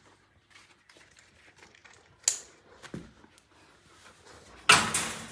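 Dog harness being fitted on an Alaskan Malamute puppy: straps and fabric rustling, a sharp click like a buckle snapping shut about two and a half seconds in, and a louder scuffling burst about four and a half seconds in that fades over most of a second.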